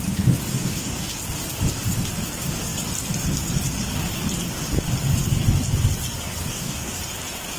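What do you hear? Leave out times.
Steady rain falling, a constant hiss, with low rolls of distant thunder.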